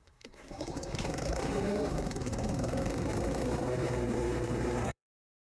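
Honda HRX217 push mower's single-cylinder petrol engine starting up about half a second in, then running steadily at speed. The sound cuts off suddenly near the end.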